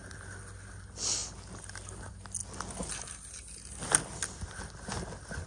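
Steady low rumble of wind and flowing stream water, with a brief hiss just under one and a half seconds in, then irregular crackling clicks from a spinning rod and reel being handled and cast, and from movement on dry bank grass.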